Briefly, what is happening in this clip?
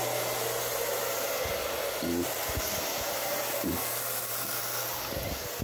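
Steady whirring blower noise with a constant low hum, like a small electric fan or hair-dryer motor running.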